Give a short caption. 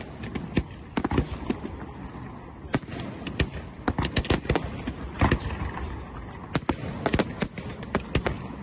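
Fireworks display going off.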